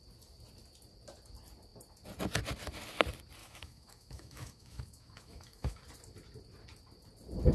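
Thunder starting to rumble loud and low near the end, over a faint steady high trill of crickets. Before it, scattered sharp clicks and taps come and go about one and a half to five and a half seconds in.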